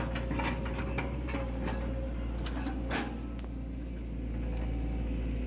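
Hitachi Zaxis 110 excavator's diesel engine running steadily, heard from inside the operator's cab, with frequent short clanks and knocks as the boom and bucket work the soil. One louder knock comes about three seconds in.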